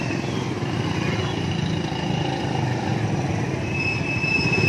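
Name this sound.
motorbike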